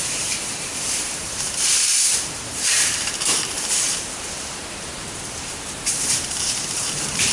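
A few brief scraping, rustling noises over a quiet background, the loudest a half-second hiss that swells and fades about two seconds in, with a shorter one just after.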